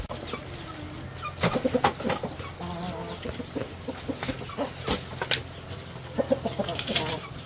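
Chickens clucking in scattered short bursts, with a few sharp clicks among them, over a low steady hum.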